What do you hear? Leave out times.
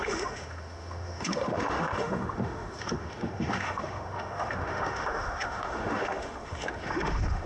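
Kayak paddling on flat water: the paddle blades dip and splash in an irregular rhythm, with water dripping off them.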